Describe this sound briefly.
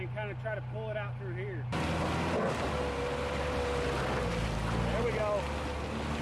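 Toyota 4WD pickup driving along a muddy dirt track, heard from the back of the truck: a steady engine note that rises and falls slowly under a constant rush of road and wind noise.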